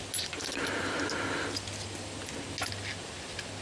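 Push-connect air-line fittings being threaded by hand into a toggle switch: irregular small clicks and ticks, with a short rasp of threading about a second in. A faint steady hum lies underneath.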